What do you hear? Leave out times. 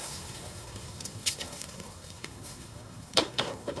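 Steel tongs clicking and scraping against a charcoal grill's metal grate as grilled pork chops are lifted off and set on a plate, over a faint sizzle. There are a few sharp metallic clicks spread out.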